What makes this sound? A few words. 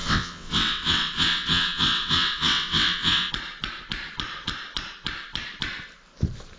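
hub motor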